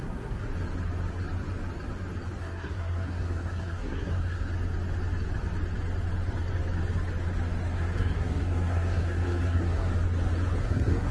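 Road traffic going by: a steady rumble of vehicles that grows a little louder in the second half.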